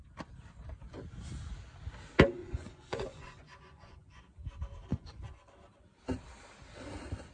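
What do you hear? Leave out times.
Scattered clicks, taps and scraping of hands and metal working at the gearshift linkage on the gearbox, where plastic cable ends are clipped onto the selector levers.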